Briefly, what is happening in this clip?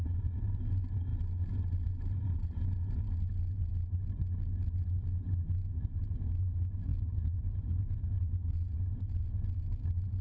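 Bicycle riding noise picked up by a camera on the bike's frame.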